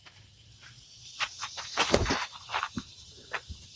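Footsteps on grass during a disc golf run-up and throw: a string of short, quiet scuffs, loudest about two seconds in.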